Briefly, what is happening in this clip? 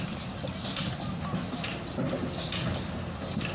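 Henschel Monta narrow-gauge steam locomotive working with its train.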